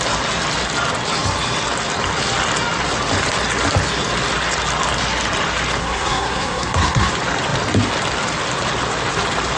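Chicken strips simmering in sauce in an electric skillet, a steady bubbling sizzle. A little past halfway come three short sharp knocks, the loudest sounds here.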